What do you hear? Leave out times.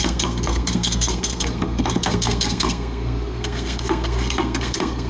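Two metal spatulas rapidly chopping and scraping on a frozen steel ice-cream plate, a dense clatter of taps as they chop chocolate-covered pretzels into the ice cream base. A steady low hum runs underneath.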